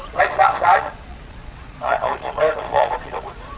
Burniston, UK - Falconry Display ... Burniston and District Show ...
Apollo the eagle owl ... falconer with radio mic through the PA system ... lavalier mics clipped to baseball cap ... warm sunny morning ...